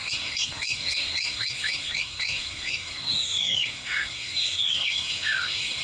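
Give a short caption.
White-rumped shama (murai batu) singing loudly. It starts with quick short notes.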